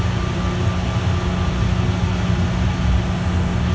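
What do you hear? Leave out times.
Bombardier Innovia APM 100 automated people mover running along its guideway, heard from inside the car.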